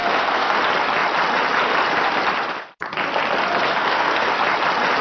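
Steady applause from a crowd clapping, cutting out for an instant about two and a half seconds in and then starting again.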